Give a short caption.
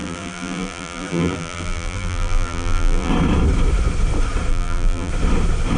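Sport motorcycle engine running at low speed.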